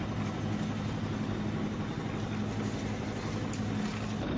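Engine of a roadside concrete mixer running at a steady hum, mixed with street noise. The hum drops out near the end.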